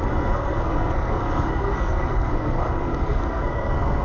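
Interior drone of a Volvo B7TL double-decker bus, its six-cylinder diesel running steadily, heard from inside the passenger saloon with a thin steady whine over it.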